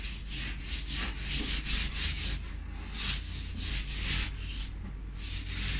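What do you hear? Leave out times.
Charcoal scratching across paper in quick back-and-forth hatching strokes, a dry rasp that comes in runs with brief pauses.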